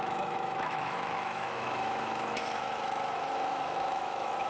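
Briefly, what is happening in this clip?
Y81-series hydraulic metal baling press running under power, its motor and hydraulic pump giving a steady whine as the lid closes down over the scrap box.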